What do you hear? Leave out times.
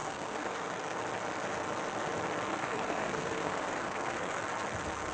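Steady, dense street noise of a procession crowd, loud and even throughout with no single sound standing out.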